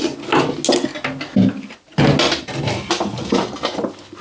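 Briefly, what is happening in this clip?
Irregular metallic clanks, scrapes and rattles as a Citroën Méhari engine is pulled out of the chassis on a metal tray, its cables and linkage knocking against the frame.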